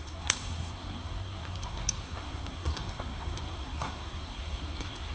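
Light, scattered metal clicks and taps as the Torque Locker's steel parts are handled and seated in the Can-Am differential, with one sharper click about two thirds of half a second in.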